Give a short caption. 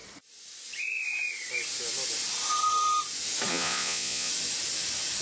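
Miniature live-steam locomotive modelled on a Midland 4-4-0 Compound.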